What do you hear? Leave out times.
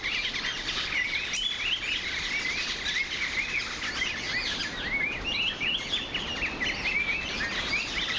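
A flock of Sri Lanka orange-billed babblers chattering with dense, high-pitched squeaky calls.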